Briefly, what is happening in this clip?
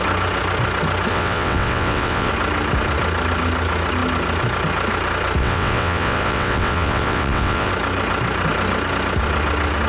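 Tractor engine running steadily, with a constant high whine over it.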